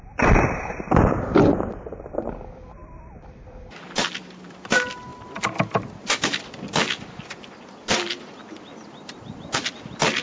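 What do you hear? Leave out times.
Air rifle shots on a range: a dozen or so sharp, irregular cracks from nearby shooters firing.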